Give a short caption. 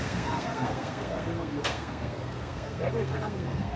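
Busy city street ambience.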